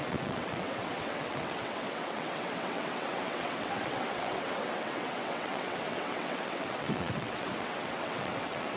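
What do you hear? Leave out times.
Sea surf washing on the shore as a steady hiss, with gusts of wind buffeting the microphone now and then.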